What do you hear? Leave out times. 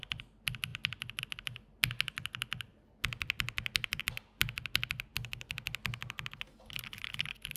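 Spark 67 65% mechanical keyboard with Marshmallow switches and Cherry-profile keycaps being typed on for a sound test.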